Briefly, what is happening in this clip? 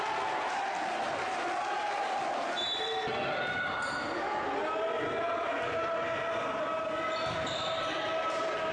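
A basketball being dribbled on a hardwood gym court, with players and spectators shouting and calling out over a steady crowd din in the echoing hall.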